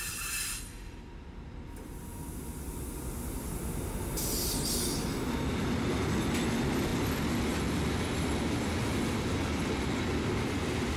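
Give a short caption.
A freight train hauled by a Vossloh G2000 BB diesel locomotive approaches and passes at speed, pulling a long train of dump wagons.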